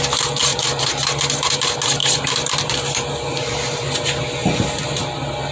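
Wooden stir stick clicking and scraping against the inside of a plastic cup while thick metallic gold acrylic paint, thinned with Floetrol and water, is stirred: a quick run of clicks that stops about three seconds in.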